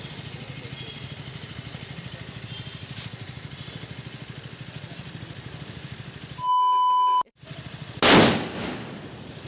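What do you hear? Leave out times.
A low steady rumble.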